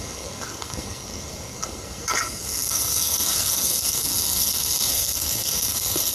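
A single knock about two seconds in, then a faint, steady sizzling hiss from the small wood fire burning under the pot.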